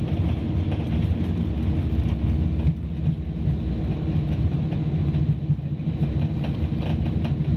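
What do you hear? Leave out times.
Cabin noise of an Airbus A321neo rolling along the runway after touchdown: a loud, steady low rumble of the engines and the wheels on the runway that slowly eases as the aircraft slows.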